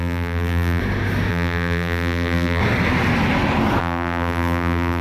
Sound effects > Vehicles
Car 2025-10-27 klo 20.13.01
Car, Field-recording, Finland